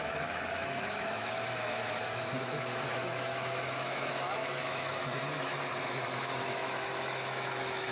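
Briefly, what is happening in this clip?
A tractor's diesel engine working hard under full load as it drags a pulling sled, a steady, dense drone that holds its pitch.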